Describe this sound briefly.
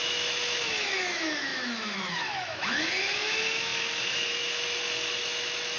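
Electric drill driving a Sparta drill-bit sharpener while a high-speed-steel twist drill bit is held against its grinding stone: a steady motor whine over a grinding hiss.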